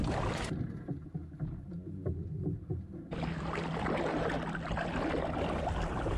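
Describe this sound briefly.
Water noise along a sailing dinghy's hull with wind on the microphone, in several short clips that cut abruptly from one to the next.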